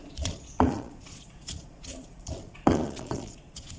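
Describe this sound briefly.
Stone pestle pounding fried green chillies, shallots and bitter melon in a stone mortar (cobek and ulekan) for sambal: irregular dull knocks.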